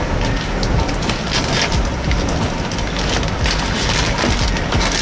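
Clear plastic bag crinkling and rustling while being handled and cut with scissors: a run of small, irregular crackles and ticks.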